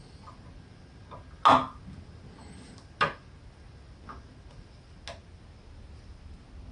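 A few sharp clicks and taps of handle pieces being set and pressed onto a knife tang clamped in a vise. The loudest comes a little under one and a half seconds in, then three fainter ones about a second apart.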